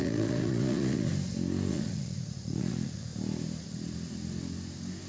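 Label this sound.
vehicle engine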